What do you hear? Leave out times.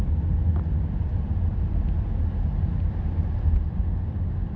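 Steady low road and engine rumble inside a moving car in traffic.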